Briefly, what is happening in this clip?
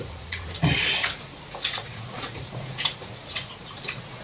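Eating by hand from steel plates: a string of irregular short clicks and smacks from fingers working rice on the plates and from chewing.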